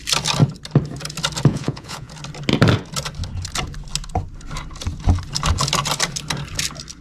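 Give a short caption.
Scattered clicks, taps and rustles of house wiring being folded and pushed into an electrical wall box and a wall receptacle being handled, with a low steady hum underneath.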